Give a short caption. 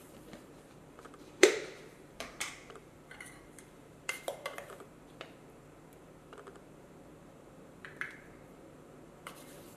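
Metal clatter of a tin of ground coffee being handled.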